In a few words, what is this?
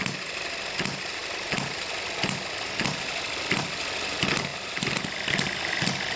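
model engine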